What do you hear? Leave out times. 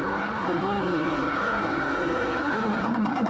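RC short course truck's motor and drivetrain running hard, heard from on board, its pitch repeatedly rising and falling with the throttle.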